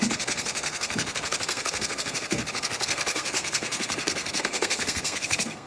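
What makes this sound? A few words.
scrubbing brush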